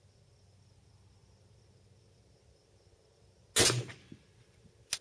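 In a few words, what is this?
rifle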